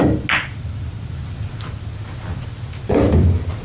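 Pool shot: the cue tip strikes the cue ball, and a moment later the cue ball clicks sharply against the object ball. About three seconds in comes a louder, duller knock with a short rumble.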